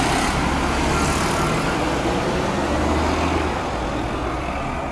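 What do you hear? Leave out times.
A car driving past on the road close by.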